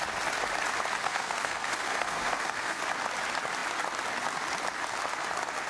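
Conference audience applauding, a steady dense clapping that starts suddenly and dies away near the end.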